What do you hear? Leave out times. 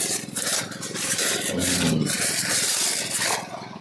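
Irregular rustling and scraping, soft and crackly.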